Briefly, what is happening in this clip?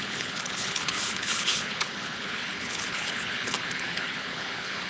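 Packaging being handled as a model locomotive is unboxed: a cardboard box opened and the small model lifted from its polystyrene tray, many light clicks and rustles over a steady hiss.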